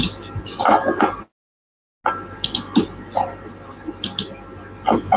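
Scattered clicks of a computer mouse and keyboard, a dozen or so short taps at uneven spacing. The sound cuts out completely for under a second about one and a half seconds in.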